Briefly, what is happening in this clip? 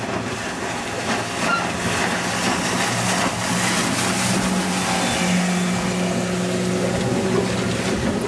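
Outboard motor boats running at planing speed over choppy water.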